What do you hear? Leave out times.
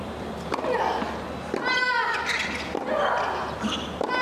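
Tennis rally on a hard court.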